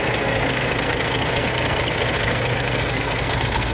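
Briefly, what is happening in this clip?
British Rail Class 47 diesel locomotive's engine running as it hauls its coaches past and away.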